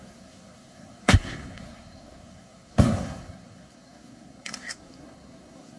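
Disposable butane lighters bursting in a fire: two loud bangs about a second and a half apart, then two smaller pops in quick succession, over the steady noise of the flames.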